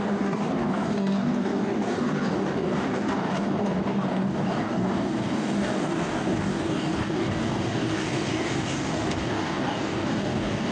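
San Francisco cable car running on its street rails, a steady rattle of wheels and running gear over a constant hum, the sound of the cable running beneath the street in its slot.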